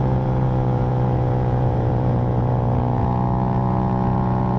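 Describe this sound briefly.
Yamaha Y15ZR single-cylinder four-stroke engine, built up with a UMA 62 block and an R9 GP exhaust, running hard at a steady high road speed.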